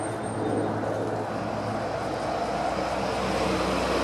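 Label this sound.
traffic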